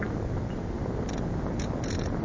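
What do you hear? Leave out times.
Steady wind rush over the onboard camera microphone of a Slow Stick RC plane gliding with its motor off, with light crackling ticks scattered through.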